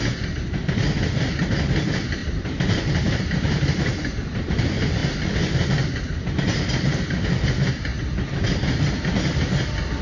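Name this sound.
freight train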